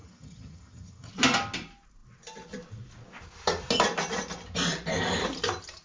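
Metal pots, bowls and utensils clattering as they are handled and set down on the floor. One loud metallic clank with a short ring comes about a second in, and a run of clattering follows in the second half.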